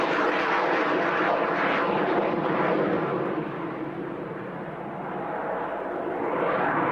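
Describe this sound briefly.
de Havilland Sea Vixen's twin Rolls-Royce Avon jet engines roaring as it flies a display pass.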